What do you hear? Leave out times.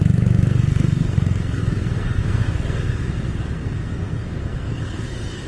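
Busy street sounds: motorcycles and other traffic passing close by, with people's voices.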